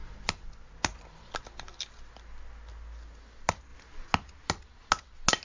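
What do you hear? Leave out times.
A large saw-backed knife chopping and splitting small sticks of wood into kindling, giving irregular sharp knocks and cracks as the blade bites and slivers split off. A steady low rumble runs underneath.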